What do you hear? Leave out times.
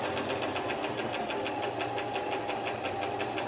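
Brother LX3817 sewing machine stitching through fabric.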